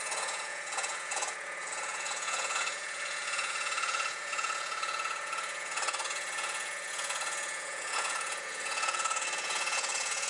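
Scroll saw running and cutting a thin wooden puzzle blank: the blade's rapid strokes make a steady rasping over the motor's hum. The saw stops near the end.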